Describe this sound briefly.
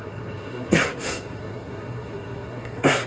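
A man breathing hard in time with push-ups.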